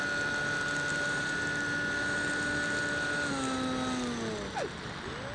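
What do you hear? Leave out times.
Electric motor and propeller of a large Skysurfer RC glider, heard through its onboard camera: a steady high whine at cruise throttle over a rush of air.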